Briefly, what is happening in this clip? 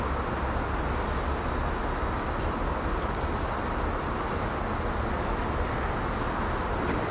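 Steady outdoor background noise: an even hiss over a low rumble.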